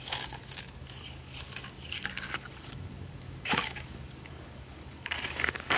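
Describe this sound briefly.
Hands squishing, pinching and pulling soft modelling clay and slime, making crackling, crinkly tearing sounds in irregular short bursts with quiet gaps between.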